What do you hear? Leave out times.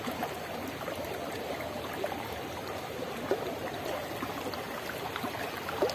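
Small, shallow stream running over stones: a steady wash of flowing water, with a few faint clicks now and then.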